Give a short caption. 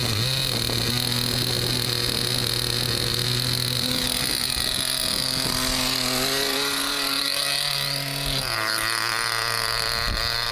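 Hammerhead RC boat's .15 (2.5 cc) nitro glow engine starting: a few short choppy spurts.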